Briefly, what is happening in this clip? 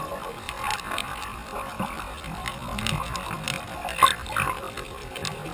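Underwater reef ambience picked up by a submerged camera: many scattered crackling clicks over a low muffled rumble.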